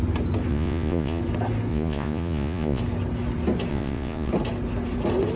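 Brother PE900 embroidery machine running: a steady low hum with sharp mechanical clicks a little more than once a second, as it stitches out the red part of an embroidery design.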